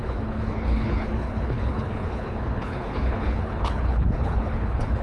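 Outdoor ambience: a steady low rumble with a faint steady hum, and a few light ticks, one of them about three-quarters of the way through.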